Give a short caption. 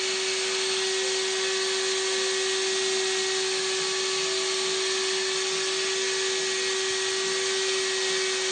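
Vacuum cleaner running steadily with a strong constant hum, its hose nozzle being run through a long-haired German Shepherd's thick coat.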